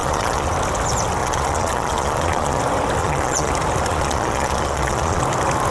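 Steady rushing outdoor background noise, even and unchanging, with two faint high chirps about one and a half and three and a half seconds in.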